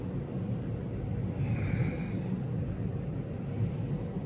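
Steady low rumble of a car being driven, heard from inside the cabin: engine and tyre noise, with a short hiss near the end.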